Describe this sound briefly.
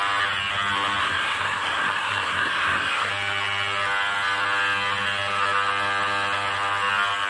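Ultrasonic cleaning bath running, a loud steady buzz with a high hiss, as it sonicates a flask of carbon nanotubes dispersed in acetone.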